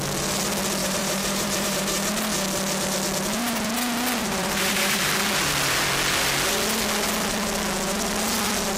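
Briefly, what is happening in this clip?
FPV racing quadcopter's brushless motors buzzing loudly, heard through the onboard camera, the pitch rising and falling with the throttle.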